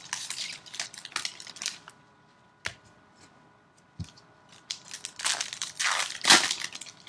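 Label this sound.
pack wrapper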